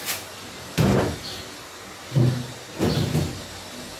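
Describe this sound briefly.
A handful of knocks and clunks as refrigerator shelves, drawers and containers are taken out and set down.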